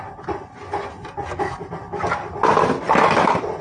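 Hard plastic vacuum-cleaner attachments being handled and fitted together: light rubbing and small ticks, then a loud burst of clattering and clicking about two and a half seconds in.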